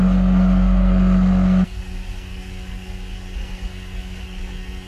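Tiller outboard motor on a small aluminium boat running at speed, a steady engine drone with rushing water and wind; about two seconds in it drops to a quieter steady engine sound. Near the end a sudden deep boom cuts in and dies away.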